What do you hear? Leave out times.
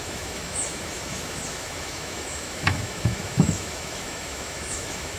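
Camp gear being handled in the open back of an SUV.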